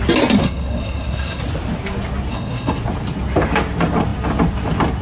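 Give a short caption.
Metal cooking utensils clattering at a pan-fried bun stall.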